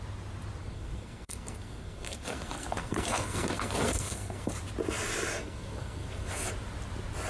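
Close crackling and rustling noises in quick irregular bursts, loudest a little past the middle, over a quiet room background.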